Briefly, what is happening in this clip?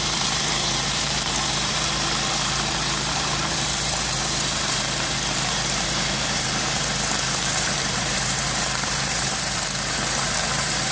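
Hot-water pressure washing with vacuum recovery: a steady engine-driven drone under a constant hiss of water jetting from a surface cleaner spinning over brick pavers, with the recovery vacuum drawing the wash water away.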